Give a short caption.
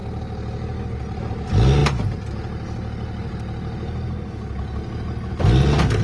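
Pickup truck engine running under load as it pushes a dead car.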